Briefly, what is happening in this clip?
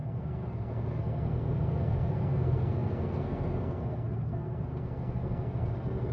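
A Kenworth W900L semi truck's diesel engine idling at a stop.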